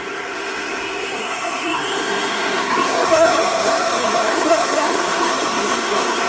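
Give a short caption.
Electric stand mixer switched on, its motor whine rising as it spins up.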